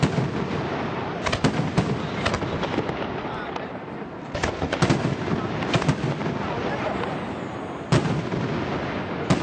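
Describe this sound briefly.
Aerial firework shells bursting in a rapid barrage.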